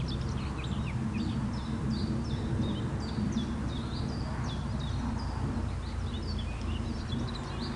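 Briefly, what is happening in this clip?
Many small birds chirping and twittering, short overlapping calls scattered throughout, over a steady low rumble.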